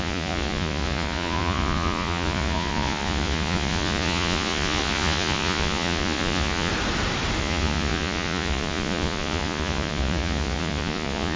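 Steady, even rushing noise with no distinct events, and faint brief whistle-like tones near the start and near the end.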